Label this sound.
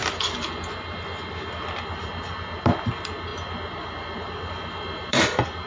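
utensil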